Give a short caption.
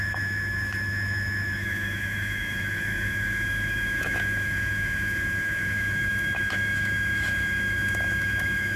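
A few light, sharp clicks and taps from a plastic float switch and its cable being handled, over a steady low hum and a thin high whine.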